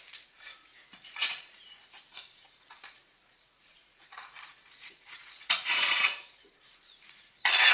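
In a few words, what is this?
hoe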